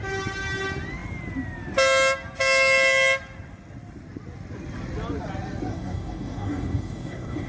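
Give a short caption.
Vehicle horns honking.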